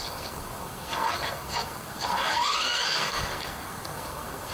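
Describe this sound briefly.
Radio-controlled buggy's electric motor whining up in pitch in short bursts as the car accelerates away.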